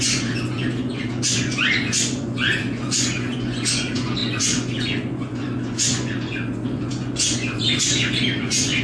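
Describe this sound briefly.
Budgerigars chirping.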